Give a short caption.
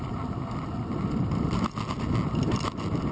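Wind and road rumble from a bicycle riding along a paved path, picked up by a GoPro Hero 2 camera mounted on the handlebars. A loud, steady rushing noise that swells and eases unevenly.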